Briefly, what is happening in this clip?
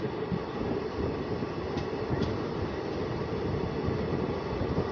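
Passenger express coaches rolling past on the adjacent track at close range.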